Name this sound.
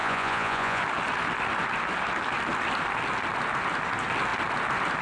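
applause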